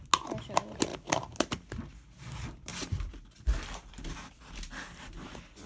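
Close handling noise from a plastic slime tub being closed and handled right by the microphone: a quick run of sharp clicks, then rustling with a couple of dull thumps about two and a half and three and a half seconds in.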